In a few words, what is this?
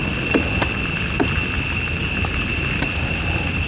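insects, knife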